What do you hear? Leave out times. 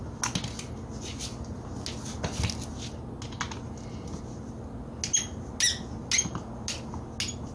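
Screwdriver working the housing screws of a small electric angle grinder: a string of sharp small clicks and ticks.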